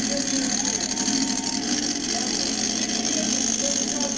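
Monster truck engine at full throttle on a timed run across the dirt track: a loud, dense, steady racket that swells in right at the start.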